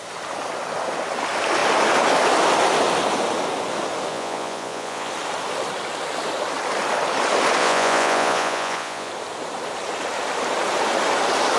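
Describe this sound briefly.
Rough sea surf breaking against rocks and concrete tetrapods. It comes in four surges of crashing water with quieter lulls between, the last surge the longest and loudest.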